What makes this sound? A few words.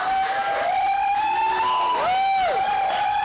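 people cheering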